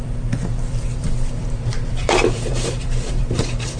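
Light clicks and taps of small metal fishing-reel parts being handled on a paper-covered bench. The sharpest click comes about two seconds in, followed by a few smaller ones, over a steady low hum.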